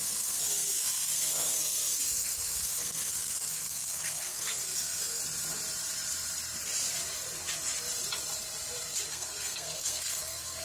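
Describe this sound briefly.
Steak sizzling on a rotisserie spit over open gas-grill flames.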